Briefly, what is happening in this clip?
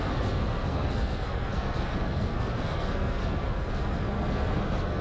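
A car driving along an asphalt road: steady engine and tyre noise with a deep rumble.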